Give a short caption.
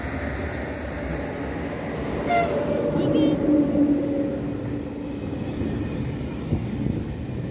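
Freight train of flat and covered wagons rolling slowly past behind an electric locomotive, with wheels clattering over the rail joints.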